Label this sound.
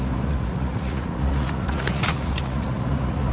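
paper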